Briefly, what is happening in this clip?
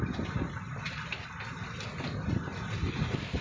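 Rough sea and wind: waves rushing and washing against a small boat's hull, with gusts of wind buffeting the microphone in an uneven, continuous roar.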